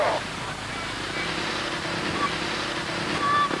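Steady rushing background noise with a faint low hum, with no clear events.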